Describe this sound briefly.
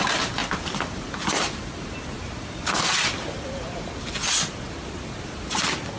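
A small dog at play on carpet makes a series of short, sharp noisy puffs, about six of them, some coming in quick clusters.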